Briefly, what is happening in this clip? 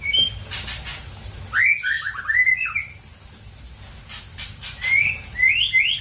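White-rumped shama (murai batu) singing: varied clear whistled phrases, some notes gliding up and down, mixed with quick runs of sharp high notes, in phrases with short pauses between them.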